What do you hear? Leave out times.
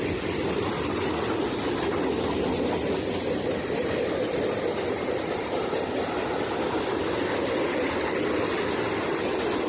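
Freight cars of a Canadian Pacific train, mainly tank cars and covered hoppers, rolling past with a steady rumble of wheels on rail.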